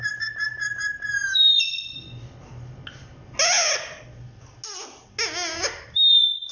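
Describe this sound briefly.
Rose-ringed parakeet (Indian ringneck) whistling and calling.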